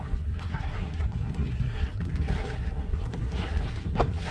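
Water lapping and splashing against a kayak's hull, with small scattered ticks and knocks, over a steady low rumble.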